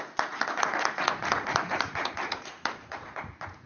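Audience applauding at the close of a talk: a dense run of claps that starts at once and tails off near the end.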